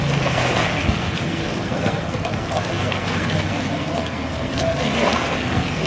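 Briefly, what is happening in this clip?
Open-air riverside ambience: a steady wash of background noise with faint distant voices and a low hum that comes and goes.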